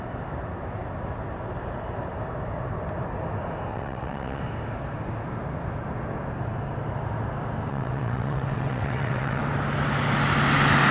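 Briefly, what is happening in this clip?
Airbus A320 jet airliner landing.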